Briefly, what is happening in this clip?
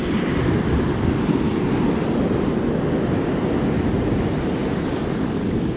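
Surf breaking and washing up the beach in a heavy swell, with wind buffeting the microphone; the rush swells and eases as each wave comes in.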